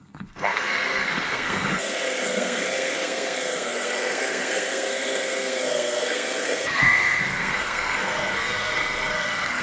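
Electric hand mixer starting up about half a second in and running steadily, its beaters whisking cake batter in a bowl. The sound shifts abruptly twice, around one and a half and six and a half seconds in.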